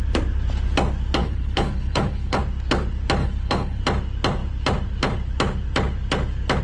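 Rubber mallet striking a metal lock mechanism on a dump truck trailer's frame again and again, about two and a half blows a second, over a steady low rumble. The blows are meant to knock loose a stuck lock that may be frozen or in need of adjustment.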